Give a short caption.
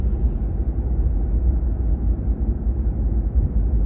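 Steady road rumble heard inside a moving car's cabin, tyres and engine running at cruising speed.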